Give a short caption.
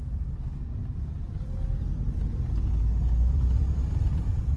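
Low rumble of a Tata Tiago hatchback rolling slowly, heard from inside the cabin: its three-cylinder petrol engine and the tyres at low speed.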